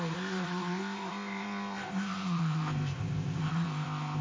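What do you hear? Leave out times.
Race car engine heard from inside the cabin on track, revving hard under load. Its pitch climbs steadily and drops back sharply several times, at gear changes and lifts for corners.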